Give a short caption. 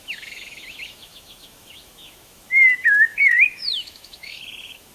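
Warbling white-eye singing.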